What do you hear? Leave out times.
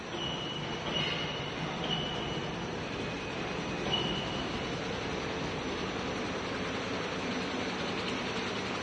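Steady machinery noise from a copper cable recycling line's water-washing separator, with wash water running through the crushed wire.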